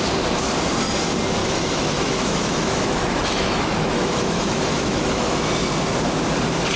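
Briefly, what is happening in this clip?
Steady machinery noise in an industrial welding shop, with a constant hum and a few short bursts of hiss.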